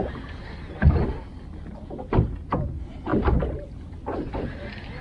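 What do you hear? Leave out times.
Water slapping and lapping against a small boat's hull, with irregular knocks as a fishing rod and tackle work against the gunwale.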